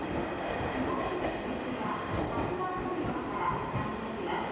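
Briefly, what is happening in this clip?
A JR West 103 series commuter electric train pulling out of the station and moving away, its wheels and running gear making a steady, loud rumble on the rails.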